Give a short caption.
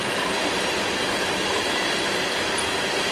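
Freight train of loaded tank cars rolling past: steady steel-wheel-on-rail rumble with rapid clicking and clacking of the wheels over the track.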